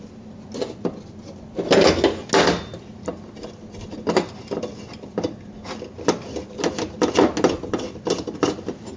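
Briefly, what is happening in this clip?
Small metal clicks and taps as nuts are turned by hand onto the screws of a gas oven igniter's metal mounting bracket.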